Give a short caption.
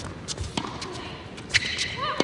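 Tennis rally.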